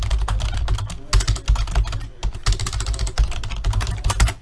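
Fast typing on a computer keyboard, a dense run of key clicks that stops just before the end.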